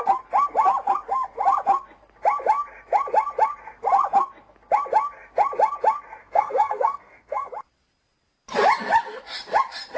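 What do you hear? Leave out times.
Plains zebra barking.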